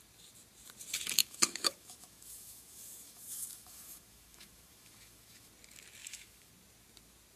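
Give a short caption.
Hands handling and opening small plastic slime and glitter containers: scattered brief rustling, scraping and peeling sounds, about eight of them, with quiet in between.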